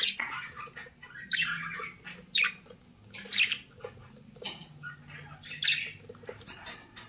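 Budgerigars giving short, scattered chirps and squawks, about one call a second, with small clicks in between.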